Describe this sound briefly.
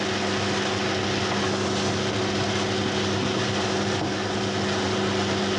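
Vegetables and chicken frying in a pot with a steady sizzle, while a wooden spoon stirs them and clicks and scrapes against the pot. A steady low hum runs underneath.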